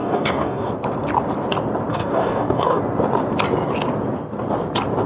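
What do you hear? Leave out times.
Close-miked chewing of a person eating: many small, irregular wet clicks and smacks of the mouth, over a steady low background hum.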